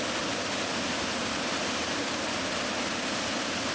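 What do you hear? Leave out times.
Rushing water pouring through the openings of a stone dam and churning over the rocks below: a steady, unbroken rush of whitewater.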